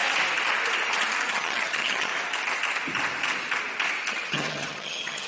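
Applause from spectators in the hall, many quick sharp claps, fading away gradually toward the end, after a point is won.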